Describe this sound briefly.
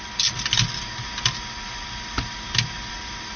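Metal parts of a Smith Corona electric typewriter's mechanism clinking and rattling as it is handled and lifted out of its plastic base, in scattered sharp clicks and clatters.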